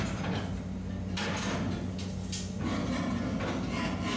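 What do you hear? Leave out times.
Metal oven rack and oven door clunking and scraping as a cake pan is set in the oven and shifted side to side to sit flush on the rack.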